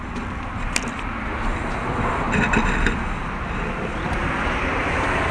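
Rumbling handling noise on a small camera's built-in microphone as the camera is picked up and moved, with a few sharp clicks and knocks.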